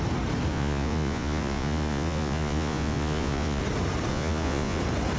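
The Rhine Falls, a large river waterfall, pouring with a loud, steady rush that is deepest in the low end.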